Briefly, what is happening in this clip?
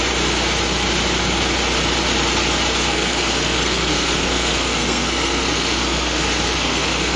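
Gas engine of a Woodland Mills HM126 portable bandsaw mill running steadily while its band blade saws through a log.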